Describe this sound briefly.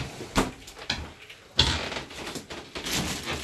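Kitchen handling sounds: a run of short knocks and clatters.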